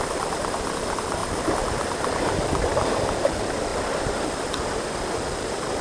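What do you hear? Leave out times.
Shallow river current rushing steadily over a cobble bottom.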